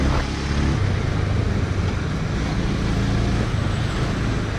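Motorcycle engine running while riding in town traffic, with wind and road noise. Its note steps up a little about a second in.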